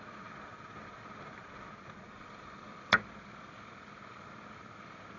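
Single-cylinder Royal Enfield motorcycle running steadily at cruising speed, heard faintly, with one sharp click a little past halfway.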